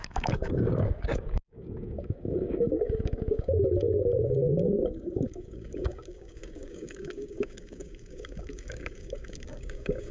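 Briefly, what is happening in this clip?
Muffled water sloshing and gurgling bubbles, as picked up by a camera underwater, coming in irregular surges.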